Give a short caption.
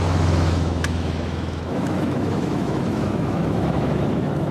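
Street traffic with cars passing close by, the engine rumble shifting as each vehicle goes past.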